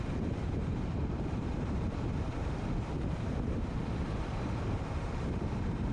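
Wind buffeting the microphone of a camera on a moving bike: a steady, loud rushing noise, heaviest in the low end.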